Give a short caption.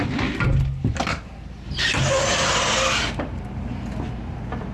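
Balcony sliding glass door being handled and opened.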